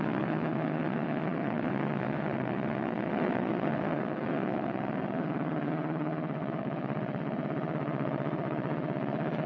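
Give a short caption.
Honda CB400SS single-cylinder engine running under way at town speed, heard from on the bike. Its pitch rises and falls a little a few times as the throttle changes.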